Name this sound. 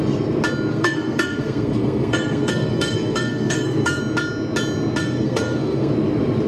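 hammer and anvil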